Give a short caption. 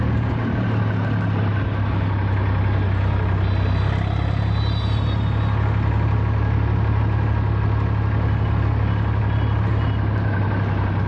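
Eicher 480 tractor's diesel engine running steadily while driving on the road, heard close to its upright exhaust.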